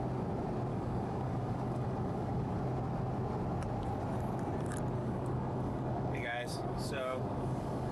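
Steady road and engine noise inside a car cabin at highway speed, with a low, constant drone. Voices call out briefly about two-thirds of the way in and again near the end.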